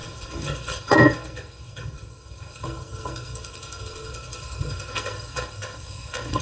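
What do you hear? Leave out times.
Scattered knocks and clinks of a ladle against a stainless steel pot and a canning funnel as thick sauce is ladled into a glass pint jar.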